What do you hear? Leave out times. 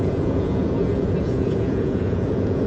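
Loud, steady drone of an airliner in flight.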